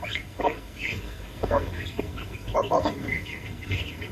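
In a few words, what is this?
chicken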